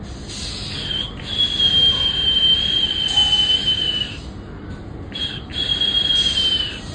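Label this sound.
magpie-robin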